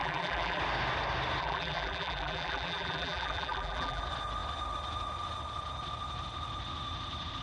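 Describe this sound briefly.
Dark ambient drone: a rumbling noise bed under steady, high, held tones.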